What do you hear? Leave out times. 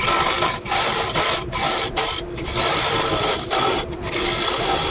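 Teardrop scraper shearing the inside wall of a spinning ashe juniper hollow form on a wood lathe, smoothing the ridges left by hollowing. It makes a steady hiss broken by many short gaps as the tool is eased on and off the wood, with the lathe's faint hum underneath.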